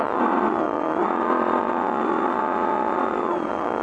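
Trophy truck's race engine pulling hard under acceleration, heard from inside the cab. Its pitch drops sharply twice as it shifts up a gear, just after the start and again near the end, and climbs between the shifts.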